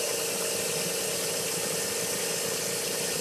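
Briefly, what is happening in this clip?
Collet lathe running steadily, a steady whine over an even machine noise.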